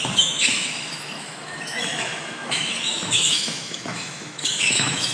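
Basketball game sounds in a large gym hall: a ball bouncing on the hardwood court and sneakers squeaking in short high bursts as players run.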